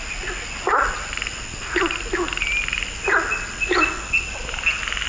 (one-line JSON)
{"title": "三角崙, 魚池鄉五城村, Taiwan - Ecological pool", "date": "2016-04-19 18:53:00", "description": "Frogs chirping, Ecological pool, Firefly habitat", "latitude": "23.93", "longitude": "120.90", "altitude": "756", "timezone": "Asia/Taipei"}